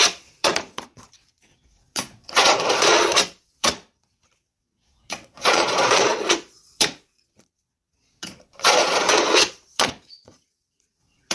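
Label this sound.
fingerboard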